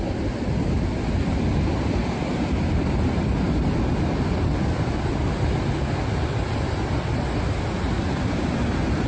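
Ocean surf mixed with wind buffeting the phone's microphone, a steady low rumble that does not let up.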